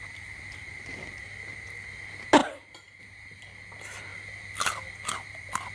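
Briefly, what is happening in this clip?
Table eating sounds: spoons clicking and clinking against balut eggshells and dishes.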